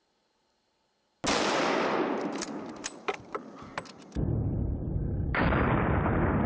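A single hunting rifle shot about a second in, very loud and sudden, its echo rolling away over the next few seconds with a few sharp cracks in it. A loud, steady noise sets in about halfway through and carries on.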